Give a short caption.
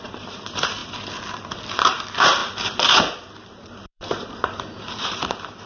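Nylon blood pressure cuff being wrapped and fastened around the upper arm.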